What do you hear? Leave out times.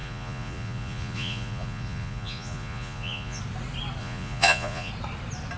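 Short bird chirps over a low steady hum.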